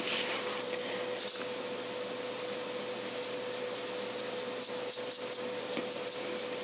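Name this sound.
paintbrush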